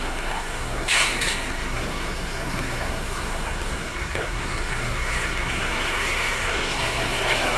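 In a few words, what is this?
debris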